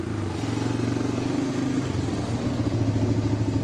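Honda ATV engine running steadily at low speed as it is ridden, with an even pulsing beat.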